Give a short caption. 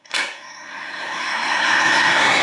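3D-printed Pelton turbine and its motor-turned-generator running on a water jet under the load of a heater.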